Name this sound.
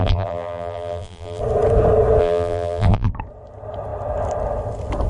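underwater water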